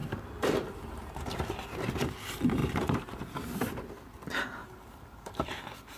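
Paper pages of a large wire-bound calendar being handled and turned: rustling and scraping, with one sharp click about half a second in.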